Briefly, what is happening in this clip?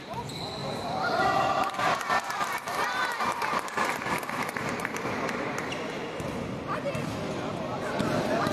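A basketball bouncing on a sports-hall court during a game, with players' and spectators' voices calling out and echoing in the large hall.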